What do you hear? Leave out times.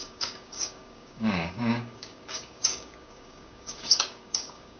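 Close-up mouth sounds of eating boiled crawfish: repeated wet sucking, slurping and lip-smacking as crawfish pieces and fingers are sucked clean.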